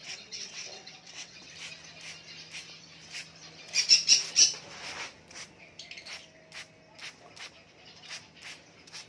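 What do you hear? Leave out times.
A hand trigger spray bottle squeezed over and over, each pump a short hissing puff of mist.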